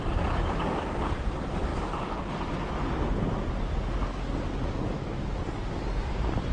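Steady rushing noise of wind across an action camera's microphone and skis sliding over snow while skiing downhill.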